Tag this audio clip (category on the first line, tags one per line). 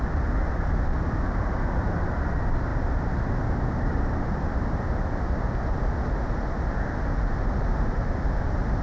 Soundscapes > Nature
data-to-sound
phenological-recording
Dendrophone
weather-data
alice-holt-forest
raspberry-pi
soundscape
nature
modified-soundscape
artistic-intervention
sound-installation
field-recording
natural-soundscape